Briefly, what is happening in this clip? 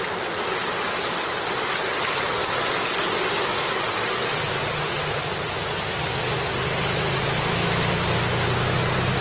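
Floodwater rushing and splashing through a street as a steady wash of noise.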